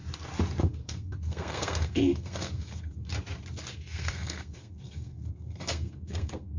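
Plastic bag being handled and unwrapped, crinkling and rustling in a string of irregular crackles.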